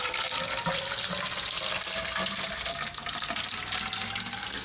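Water poured from a plastic cup through a funnel into a narrow plastic rain gauge tube, a steady splashing fill that stops near the end.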